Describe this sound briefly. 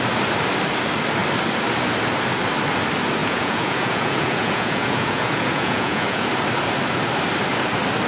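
Floodwater from the Kushiyara river rushing through a breached embankment in a strong, fast current, churning white over the bank: a steady, unbroken rush of water.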